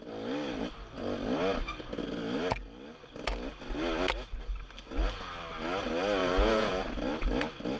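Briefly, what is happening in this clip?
Dirt bike engine revving up and down again and again as the bike is ridden over rough trail.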